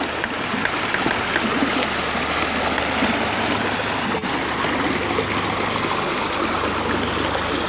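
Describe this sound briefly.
Water rushing and splashing along the hull of a Westfjord 28 boat moving under OZecoDrive electric propulsion, with no motor noise standing out.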